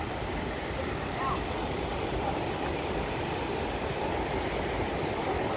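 Shallow rocky river rushing over small rapids: a steady noise that grows a little louder.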